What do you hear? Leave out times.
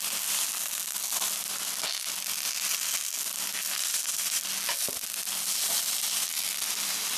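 Aubergine wedges frying in hot oil in a wok.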